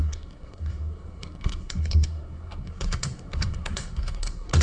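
Computer keyboard being typed on: a quick, irregular run of key clicks as a formula is entered, with one louder key press about four and a half seconds in.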